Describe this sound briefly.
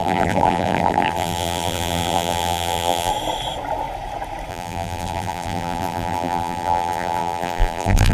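Scuba diver breathing through a regulator underwater, three breaths: each starts with a hissing inhale through the demand valve.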